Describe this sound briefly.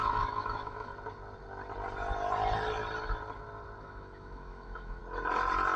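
YD85 two-stroke engine with a Master Blaster expansion-chamber pipe running.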